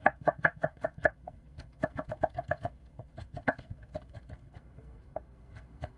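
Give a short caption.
Chef's knife cutting onion and carrot on a wooden cutting board: sharp knocks of the blade striking the board.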